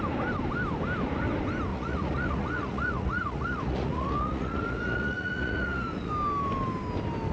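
Emergency vehicle siren sounding a fast yelp, about three up-and-down sweeps a second. About halfway through it switches to one slow wail that rises, holds and falls, then returns to the yelp near the end. Under it runs the steady low rumble of a departing jet's engines.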